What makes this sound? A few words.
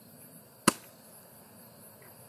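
roman candle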